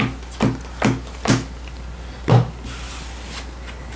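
Playing cards laid down one by one onto a tabletop: four quick card snaps about half a second apart, then a fifth, louder one about a second later.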